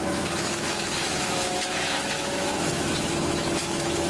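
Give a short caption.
Excavator-mounted FAE SCM stump cutter grinding a stump: the machine runs loud and steady, its pitch wavering up and down as the rotor's teeth bite, over the crunch of wood being chipped.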